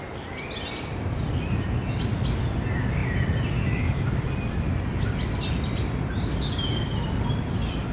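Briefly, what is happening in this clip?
Several small songbirds singing and chirping over one another in a spring woodland chorus, over a steady low background rumble.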